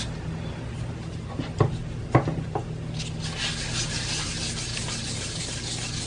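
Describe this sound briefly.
Truffles being rolled by hand through cocoa powder in a stainless steel tray.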